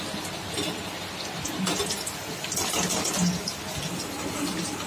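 Fish vadai sizzling in hot oil in a metal kadai, while a metal spoon scrapes and clinks against the pan as they are lifted out. A short run of clatter and crackle about two and a half seconds in is the loudest part.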